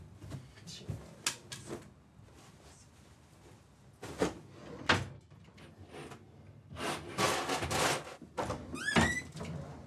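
Wooden dresser drawers being pulled open, rummaged through and pushed shut: a run of knocks and clicks, with rustling of the things inside. Near the end a door hinge gives a short rising creak.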